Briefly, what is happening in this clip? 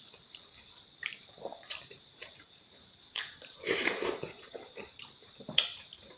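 Close-up eating sounds: faint scattered chewing clicks and spoon taps.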